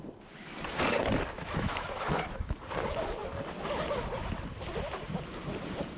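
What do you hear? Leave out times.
Wind buffeting the microphone and water lapping against a fishing kayak, with handling knocks and clicks from a baitcasting reel held close to the microphone.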